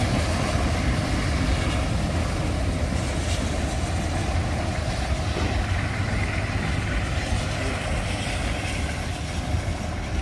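A steam locomotive and its carriages running away down the line, the noise fading steadily as the train draws off.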